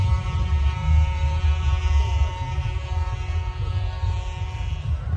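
A loud steady buzzing drone with many overtones over a heavy low rumble; the drone fades out about five seconds in.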